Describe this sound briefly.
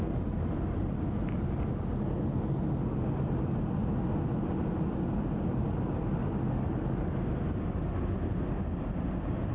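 Steady cabin noise inside a Boeing 737-800 airliner: the even roar of its CFM56 jet engines and airflow, heaviest in the low end.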